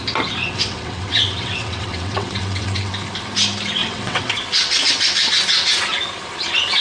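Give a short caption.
Wooden spoon stirring and knocking against the sides of a granite-coated pot on a gas burner.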